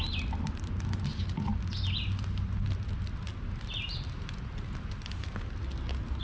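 A songbird repeating one short, high, twittering phrase about every two seconds, four times, over scattered small crackles and clicks and a steady low rumble.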